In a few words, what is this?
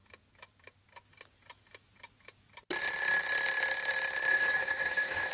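alarm clock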